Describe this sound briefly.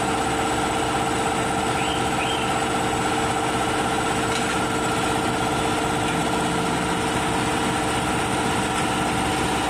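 Machinery running steadily: a continuous hum with several steady pitched tones over an even hiss.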